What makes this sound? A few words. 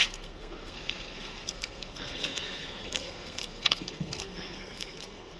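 hamster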